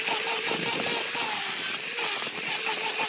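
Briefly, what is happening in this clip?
Power tools cutting or sanding wood: a steady hissy machining noise.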